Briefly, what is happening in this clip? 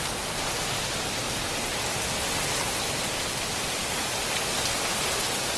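Heavy storm rain with wind, a steady even hiss.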